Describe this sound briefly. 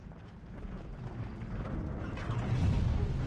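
Huge gasoline fire burning under a freeway overpass: a steady roaring of flames with crackling. It grows louder.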